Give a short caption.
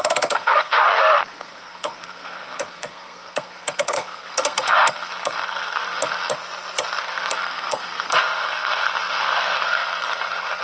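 Cobra 29 LTD ST CB radio receiver hissing with band static through its speaker while the rotary channel selector is clicked from channel to channel; sharp clicks throughout.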